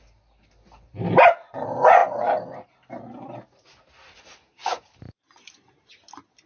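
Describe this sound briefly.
Dog barking.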